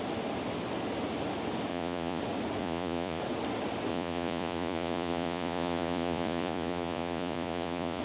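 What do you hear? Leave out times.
Steady rushing of a shallow river flowing over a riffle.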